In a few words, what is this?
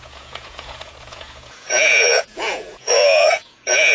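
robot voice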